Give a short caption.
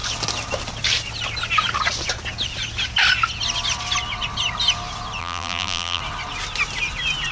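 A flock of desi (Indian country-breed) chickens clucking and calling over one another. Scattered sharp clicks run through it.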